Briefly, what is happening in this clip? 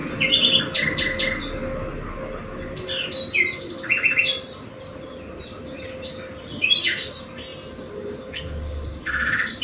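Several small birds chirping and twittering, with many short high calls scattered throughout over a faint steady hum.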